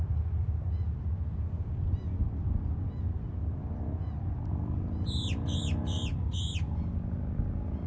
sound-aggressive bird calls at beach
Beach in Florida
beach, birds, aggressive, waves, field-recording